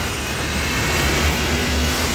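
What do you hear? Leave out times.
Double-decker bus engines running close by as buses pull past and move off, a deep steady rumble over general traffic noise.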